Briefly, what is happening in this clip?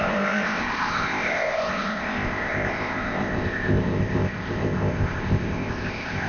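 Several 125cc six-speed two-stroke shifter racing kart engines running hard on track, their whining notes overlapping and repeatedly rising and falling in pitch as the karts accelerate, shift and brake.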